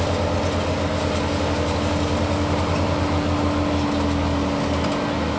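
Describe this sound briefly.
Fendt 724 Vario tractor's diesel engine working under load while pulling a plough, its note rising and falling in pitch several times.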